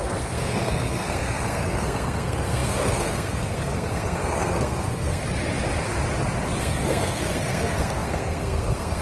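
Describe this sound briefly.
Small bay waves breaking and washing up onto a pebbly sand shore in a steady wash, with wind buffeting the microphone.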